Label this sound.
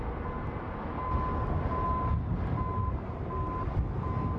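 reversing alarm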